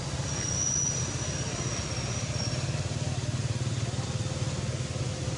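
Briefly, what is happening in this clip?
Steady low rumble of road traffic, cars and motorbikes.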